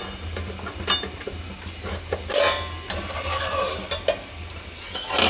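Stainless-steel tiffin-box lid being worked off and handled with a metal utensil over a steaming aluminium kadai: light scrapes and ticks of metal on metal, a loud ringing clang about two seconds in, and another clank near the end. A faint low hum runs underneath.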